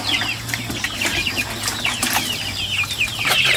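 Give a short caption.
A flock of chickens calling: many short, high calls overlapping without pause, with scattered sharp clicks among them.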